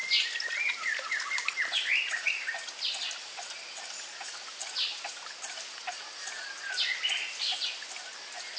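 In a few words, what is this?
bird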